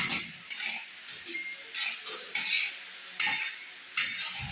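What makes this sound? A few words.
frying meat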